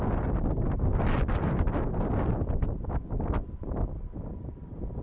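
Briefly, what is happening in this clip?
Wind rushing over the microphone of a camera riding on a high tower swing ride as it circles.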